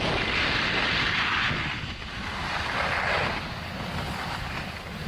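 Skis scraping over hard-packed groomed snow in two hissing swells of turning, over a steady rush of wind on the microphone. The sound drops lower for the last couple of seconds as the skier reaches the flat near the lift.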